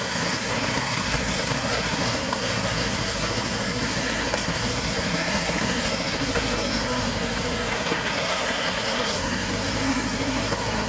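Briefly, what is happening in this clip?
1992 Caterpillar D5H crawler dozer's diesel engine running steadily as the machine pushes dirt with its blade.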